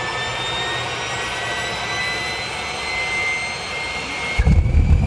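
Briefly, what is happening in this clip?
Small aircraft gas-turbine generator, rated at 40,000 rpm, starting up.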